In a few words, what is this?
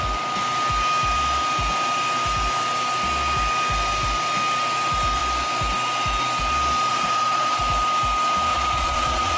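vacuum cleaner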